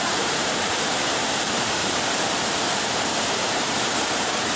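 Muddy floodwater surging through a reservoir spillway channel: a steady, loud rush of turbulent water.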